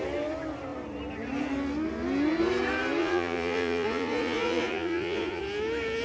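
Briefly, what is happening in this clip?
Several quarter midget race cars' small engines running together on a dirt oval. Their pitches rise and fall and cross one another as the cars lap.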